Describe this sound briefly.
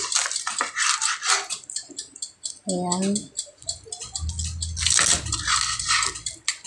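A knife and fork cutting up a whole roasted chicken on a plastic cutting board: irregular clicks, scrapes and tearing as the blade and fork work through skin and meat and hit the board.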